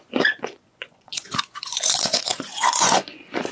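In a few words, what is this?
chip eating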